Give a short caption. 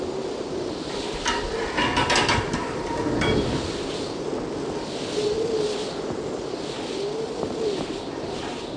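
A quiet room with short handling noises from a clinic scale's sliding height rod.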